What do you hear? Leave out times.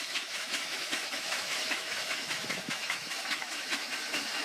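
Steam traction engine running with steam hissing, driving a large circular saw bench as its blade rips steadily along a log.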